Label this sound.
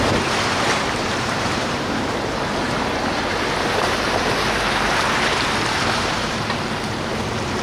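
boat wake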